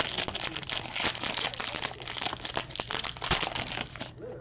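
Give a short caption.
Foil wrapper of a 2017 Panini Optic Football card pack being torn open and crumpled by hand.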